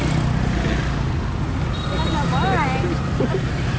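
Road traffic: a motor vehicle engine running with a steady low hum, and a brief voice about two and a half seconds in.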